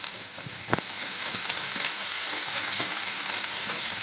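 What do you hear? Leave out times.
Chopped onions sizzling in hot oil in a kadai while a wooden spatula stirs them.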